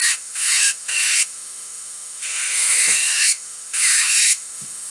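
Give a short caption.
Electric nail drill (e-file) running with a steady whine while its barrel bit files long artificial nails flat.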